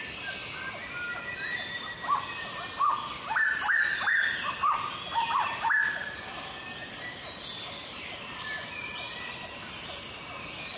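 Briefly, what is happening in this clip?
Outdoor nature ambience: many small birds chirping.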